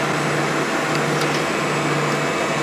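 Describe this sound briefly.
Steady airliner cabin noise before takeoff: jet engines at idle and the cabin air-conditioning rush, with a low even drone under it.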